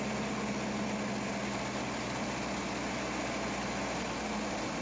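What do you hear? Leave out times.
Cessna 172RG's four-cylinder Lycoming engine and propeller droning steadily, heard inside the cabin on the landing approach.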